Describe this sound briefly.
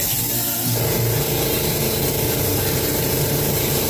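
Airbrush spraying in passes: a steady hiss of air with a few brief stronger bursts, over a steady low hum.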